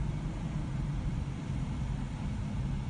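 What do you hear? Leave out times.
Road noise inside a moving car: a steady low rumble of engine and tyres in slow traffic.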